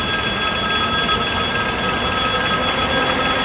Королёв, Московская обл., Россия - Passing of suburban electric train
Steanding near the railway pedestrian crossing. Suburban electric train is passing from left to right. Warning bell is ringging all recording time. Be careful! The train can sounds very loud!
Recorded with Zoom H2n.
Московская область, Центральный федеральный округ, Россия, 2 June 2021, 14:22